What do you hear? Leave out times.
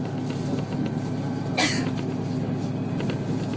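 KiHa 54 diesel railcar running, heard from inside the cabin.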